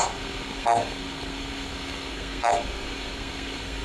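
Three short chess.com game sounds: a sharp click just after the start, then two brief pitched blips, about a second and nearly three seconds in.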